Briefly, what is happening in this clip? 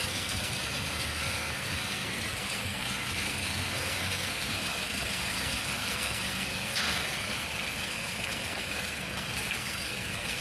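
Nissan Serena minivan's engine running at low speed as it is manoeuvred slowly, a steady low hum.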